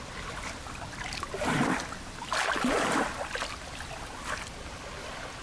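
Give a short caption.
Small waves lapping and splashing against a reedy lake shore, in irregular surges.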